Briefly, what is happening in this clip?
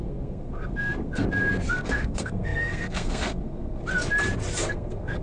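A person whistling quietly: a string of short notes at shifting pitches, some gliding, with breathy air noise and a few light clicks.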